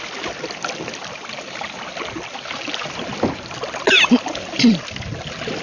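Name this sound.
kayak paddle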